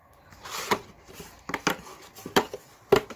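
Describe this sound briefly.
Plastic shrink wrap being slit and torn off a cardboard booster box, crinkling and crackling in irregular bursts with sharp clicks.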